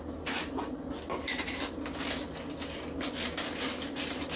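Light clicks, taps and rustling from handling small plastic food containers and their lids, with one sharper click about a second in.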